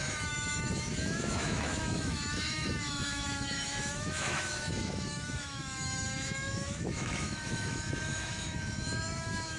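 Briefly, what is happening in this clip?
TSA Infusion 600N nitro model helicopter in aerobatic flight: the glow engine and rotor whine rise and fall in pitch as the load changes through the manoeuvres.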